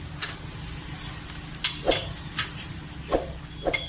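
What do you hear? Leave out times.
Irregular sharp metal clicks and knocks as a Hyundai i20 Kappa CVVT petrol engine is turned over by hand with a wrench on the crankshaft bolt, a check after setting the timing chain that no valve strikes.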